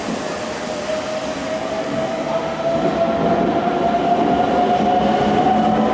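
Meitetsu 3500-series electric train pulling away from an underground platform, its motors whining as a set of tones that rise slowly in pitch while it gathers speed, growing louder over a steady rumble of wheels.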